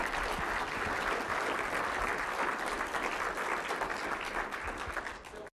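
Audience applauding steadily, cut off suddenly near the end.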